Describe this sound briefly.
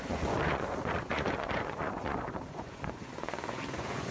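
Helicopter hovering overhead as it lifts a heavy sling load on a long line, its rotor noise loud and gusty.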